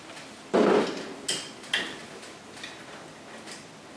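A heavy knock about a second in as the motor rotor with its brake disc is set down on the wooden bench, then two sharp metal clicks and faint scattered ticks of a T-handle key working the four screws that hold the brake disc to the back of the rotor.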